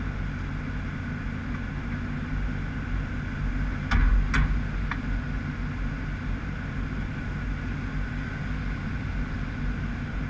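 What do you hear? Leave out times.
Fire truck engine running as the truck drives slowly.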